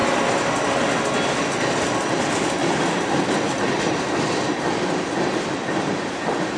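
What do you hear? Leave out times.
A freight train rolling past at speed.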